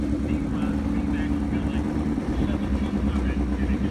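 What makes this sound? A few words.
motorcycle engine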